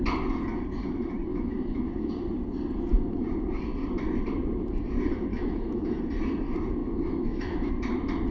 Wyspa Sobieszewska, Gdańsk, Poland - Wind harp
Harfa wiatrowa. Mikrofony kontaktowe umieszczone na ogrodzeniu wydmy od strony plaży.
Wind harp. Contact mics mounted on the fance.
Warsztaty Ucho w Wodzie, Wyspa Skarbów GAK